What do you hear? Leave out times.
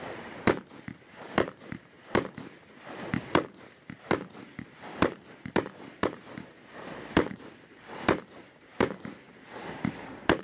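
Aerial fireworks going off in rapid succession.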